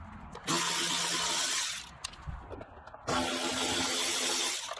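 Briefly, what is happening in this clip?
Cordless electric ratchet with a 7mm socket running in four short bursts with pauses between, backing out the door trim panel screws.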